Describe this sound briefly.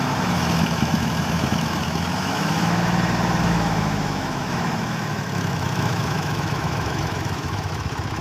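Sonalika DI-50 tractor's diesel engine working under load as it hauls a loaded trolley through mud.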